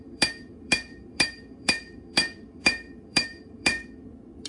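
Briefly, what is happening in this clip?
Hand-hammer blows on red-hot quarter-inch leaf-spring steel over the horn of a TFS anvil as the blade is drawn out.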